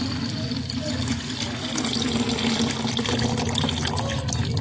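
Liquid being poured from a steel pot into a plastic bucket: a steady, continuous pour and splash.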